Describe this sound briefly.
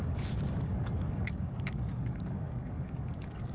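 Street cat purring with a steady low rumble while chewing raw meat, the purr the loudest sound. Frequent short clicks of chewing run over it.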